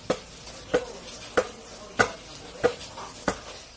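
Basketball being dribbled on the floor: eight bounces at an even pace, about one and a half a second, each a sharp slap with a short ring.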